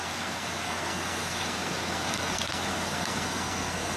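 Diesel locomotive engine running with a steady low drone, with a few sharp clicks about two and a half to three seconds in.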